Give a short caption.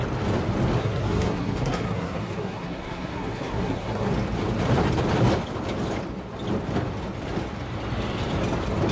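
Steaks sizzling on a grill grate over a wood fire, with irregular crackles and pops from the fire.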